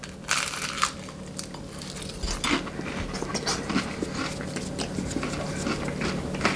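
Someone biting into crispy deep-fried chicken: a few crunchy bites about half a second in, then quieter chewing.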